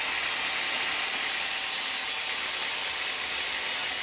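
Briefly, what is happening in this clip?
Band sawmill running and its blade cutting lengthwise through a teak log, a loud steady machine drone with a high whine in it. The sound changes abruptly several times.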